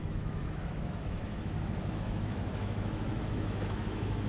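Ford 7.3 Powerstroke turbodiesel V8 idling steadily, left running so it can cool down after hauling a load of hay bales.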